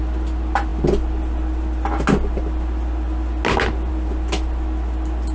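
Scattered sharp clicks and taps from small hand tools such as cutters or pliers being worked at a workbench, the loudest a quick double click about three and a half seconds in, over a steady low hum.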